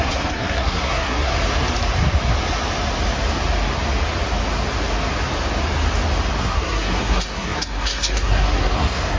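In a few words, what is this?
wind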